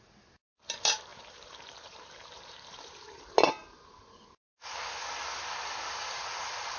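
Two metallic clinks from a metal lid on a kadai, the second louder and ringing. Then a steady, loud sizzle of chicken pieces frying in the kadai in ghee and spices.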